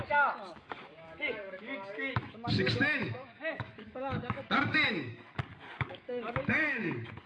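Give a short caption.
Several voices shouting and calling out over a basketball game, with a few short thuds of the ball being dribbled on a concrete court.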